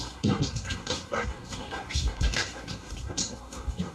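German Shepherd panting, a quick run of breathy strokes in and out, with a few low soft thumps.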